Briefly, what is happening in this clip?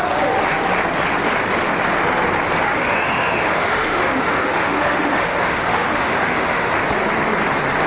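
Audience giving a standing ovation: dense, steady clapping throughout.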